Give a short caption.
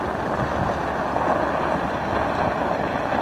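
Golf cart pulling away over a gravel drive.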